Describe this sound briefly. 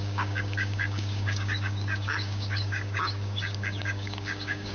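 Mallards and their ducklings calling: many short, high calls scattered throughout, over a steady low hum.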